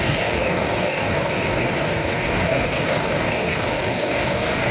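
Toyota forklift engine running steadily at idle.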